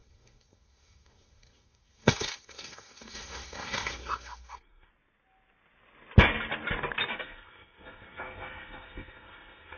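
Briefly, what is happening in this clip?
A sharp crack as the rock around a fire-damaged glue-in U-bolt breaks out under a hydraulic pull tester.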